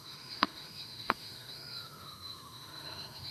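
A tennis ball bounced twice on a hard court before a serve: two sharp taps about two-thirds of a second apart. Behind them a distant siren wails slowly down and then up. A quick series of high chirps keeps going throughout.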